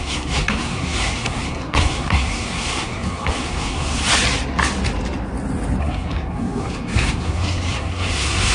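A hand pressing and kneading a dry dough of ground rice flour and sugar, with no water added, in a plastic bowl: faint gritty rustling and squishing with a few light clicks.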